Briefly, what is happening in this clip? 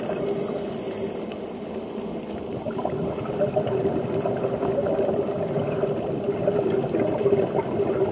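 Underwater sound of a scuba diver breathing through a regulator.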